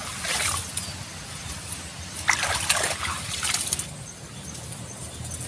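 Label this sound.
water splashing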